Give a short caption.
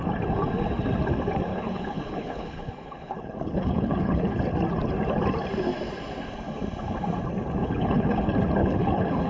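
Underwater sound of a scuba diver breathing through a regulator.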